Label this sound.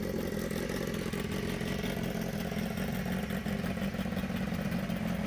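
motorcycle engine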